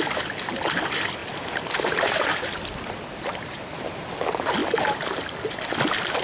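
A hooked trout thrashing and splashing at the water's surface in several irregular bursts, the loudest about one and a half seconds in, with more splashing through the last few seconds.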